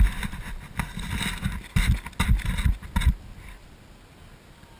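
Dull thumps and rustling from the wearer moving while seated in the snow, picked up by a head-mounted action camera: about five heavy bumps, then it goes quiet about three and a half seconds in.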